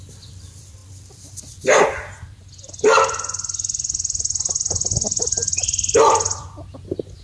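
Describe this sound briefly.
Domestic hen clucking and calling close by.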